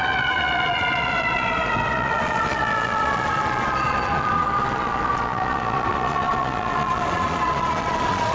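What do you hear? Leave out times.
Fire truck's mechanical siren winding down in long slow falls of pitch and wound up again several times. The last wind-up rises and rounds off before sliding back down.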